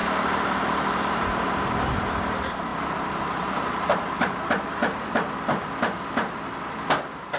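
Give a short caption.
A heavy mobile crane's engine running steadily with a held hum.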